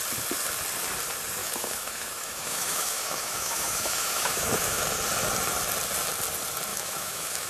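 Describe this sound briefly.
Food sizzling steadily in a frying pan on a wood-fired camp stove.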